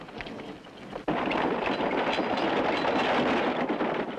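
Horse-drawn wooden wagon rattling and clattering as it rolls, the loud noise starting abruptly about a second in and dying away near the end.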